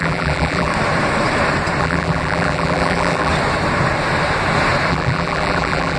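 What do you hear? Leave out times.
R160B subway car running at speed, heard from inside the car: a steady rumble and rush of steel wheels on rail.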